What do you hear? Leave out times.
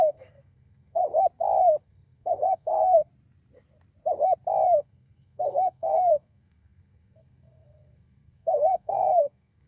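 Spotted dove cooing.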